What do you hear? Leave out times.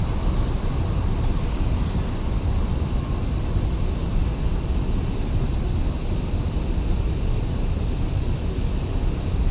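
Steady, high-pitched drone of insects, unbroken throughout, over a constant low rumble.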